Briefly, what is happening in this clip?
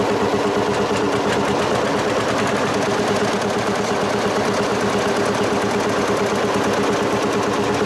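Tractor engine running steadily, its exhaust firing in a fast, even train of sharp beats.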